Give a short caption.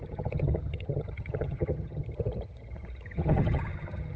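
Muffled water sloshing and irregular low thumps against a kayak's hull, heard through a sealed GoPro dive housing mounted underwater beneath the moving kayak.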